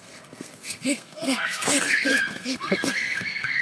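Children panting and laughing as they run, in short voice sounds about three a second, with a long high-pitched squeal in the second half. Knocks and rubbing come from a handheld tablet being jostled as it is carried at a run.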